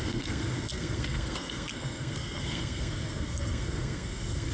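A person chewing a bite of pastry, faint wet mouth clicks scattered through, over a steady low rumble.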